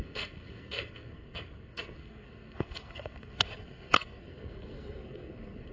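Scattered scrapes and shuffles of a mountain bike being leaned against a garage door and the rider stepping back, picked up close by a chest-mounted camera. Two sharp clicks come a little over three seconds in, about half a second apart.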